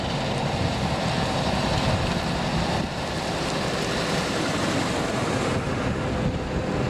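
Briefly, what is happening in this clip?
A line of large tractors driving past one after another, their diesel engines running loudly and steadily, with the engine note shifting as each tractor comes close and goes by.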